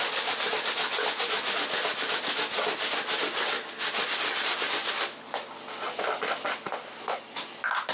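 Clumped granulated onion, caked by humidity, being crushed and rubbed against a paper plate: a fast, rhythmic scraping rub for about six seconds. It is followed near the end by a few scattered light clicks and knocks.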